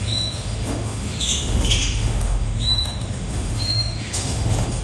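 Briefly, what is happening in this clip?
Domestic canaries in an aviary giving scattered short, high chirps, mixed with brief flurries of wing fluttering as birds flit between perches.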